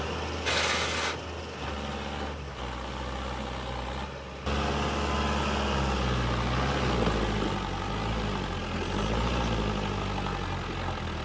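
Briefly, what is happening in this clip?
Mahindra Arjun Novo 605 DI 4WD tractor's diesel engine working hard under load, hauling a loaded trolley through loose dirt, its revs rising and falling over and over.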